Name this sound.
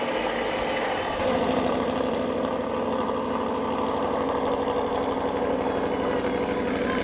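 car engine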